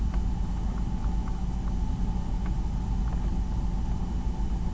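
Steady low rumbling room hum, as from running lab machinery or ventilation, with a faint steady tone above it and a few light clicks.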